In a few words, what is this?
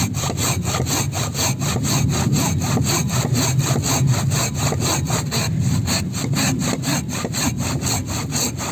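hand saw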